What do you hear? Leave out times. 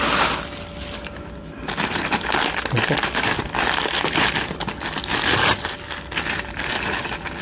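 Brown paper food wrapper crinkling and rustling in irregular bunches as it is unfolded from a takeaway portion of fried rice.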